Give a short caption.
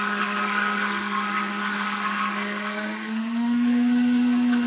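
Electric blender churning thick cream for homemade butter. First some knocks and clatter as the jar and lid are handled.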